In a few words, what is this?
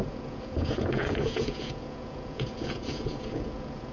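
handling noise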